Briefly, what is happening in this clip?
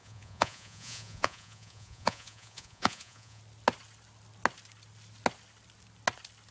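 Handmade Danish-style flint axe chopping into the trunk of a small living tree.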